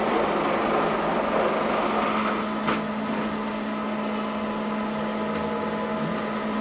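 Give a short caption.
Glass-walled station elevator descending: a steady motor hum runs throughout.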